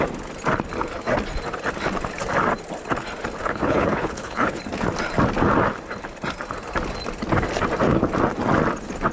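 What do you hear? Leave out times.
Mountain bike descending a steep, loose, rocky trail: tyres crunching and sliding over gravel and stones.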